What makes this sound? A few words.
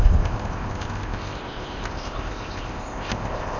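outdoor ambience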